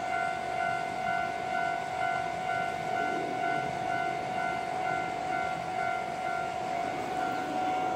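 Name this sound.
level crossing alarm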